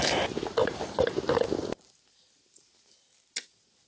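Freshly boiled ribbon pasta lifted dripping from the boiling pot and slapping into a metal pan: a few wet splats and water drips over a steady hiss. About halfway through the sound cuts off abruptly to silence, with one faint click after it.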